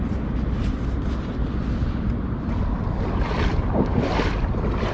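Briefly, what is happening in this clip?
Steady rush of wind and moving river water.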